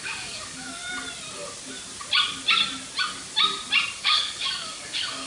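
Dog vocalizing thinly: soft rising and falling whines, then a quick run of about eight short, high yips lasting about three seconds.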